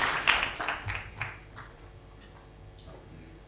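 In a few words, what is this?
applause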